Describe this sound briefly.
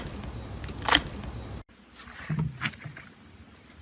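Thick slime pressed and pulled with a perforated metal masher.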